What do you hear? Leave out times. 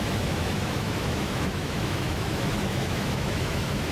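Waterfall pouring over rock ledges into a plunge pool: a steady, full rushing of water with a deep low rumble.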